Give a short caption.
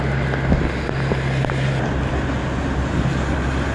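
Heavy rain pattering on pavement and floodwater.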